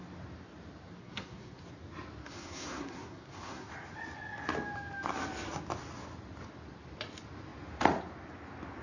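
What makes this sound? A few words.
rooster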